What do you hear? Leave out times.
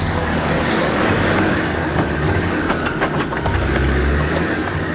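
Off-road vehicle driving across rough desert ground: the engine runs steadily with scattered knocks and rattles from the body.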